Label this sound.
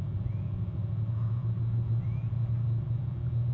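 rumble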